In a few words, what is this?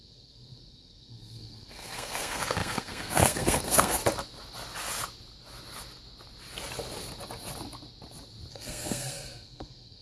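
packaging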